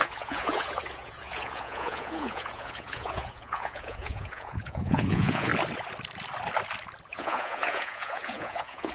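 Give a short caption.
Shallow muddy water sloshing, splashing and squelching as hands and knees churn through it while groping in the mud for fish, in an irregular stop-start texture.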